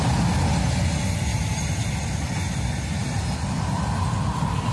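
A motorcycle riding along a road: a steady, even rumble of engine and road noise, mixed with wind.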